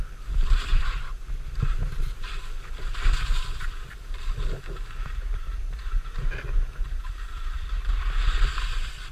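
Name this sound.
skis on snow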